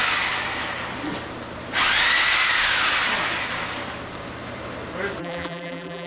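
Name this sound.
power tool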